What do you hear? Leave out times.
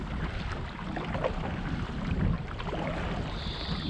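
Stand-up paddleboard paddle dipping and pulling through calm water, with small splashes and drips and wind rumbling on the microphone.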